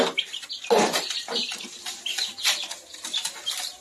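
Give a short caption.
One-month-old kampung (native village) chicks peeping and chirping, with many short clicks and scuffles as they move about.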